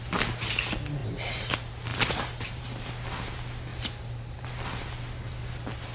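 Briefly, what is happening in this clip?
Room tone of a small gym.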